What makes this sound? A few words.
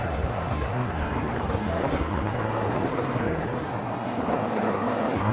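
traffic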